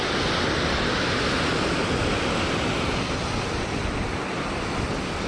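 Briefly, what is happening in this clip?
Wind rushing and buffeting over the microphone, a steady loud rumble and hiss.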